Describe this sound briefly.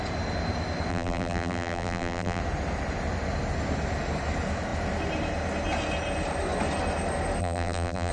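TCDD DE 33000-series diesel-electric locomotive running steadily during a slow shunting move.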